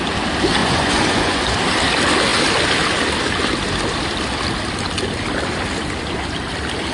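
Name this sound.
ocean waves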